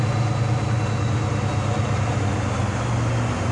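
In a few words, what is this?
boat engine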